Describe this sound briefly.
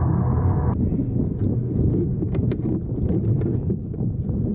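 Steady low rumbling of wind buffeting an action camera's microphone on open water, with a few light knocks from handling on the kayak.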